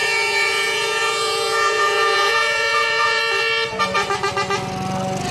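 Multi-tone 'telolet' air horns on a convoy of Scania trucks, sounding a loud held chord of several notes that shift pitch. About three and a half seconds in, the sound changes to quick repeated pulses over a low drone.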